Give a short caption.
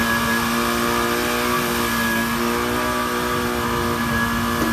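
Portable fire pump engine on the back of a small fire truck running steadily at high speed while feeding a hose.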